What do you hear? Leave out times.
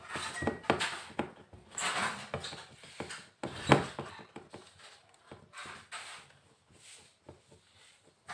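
Irregular clicks, knocks and scrapes of a screwdriver and hands working on the back casing and chassis of an LED TV being taken apart.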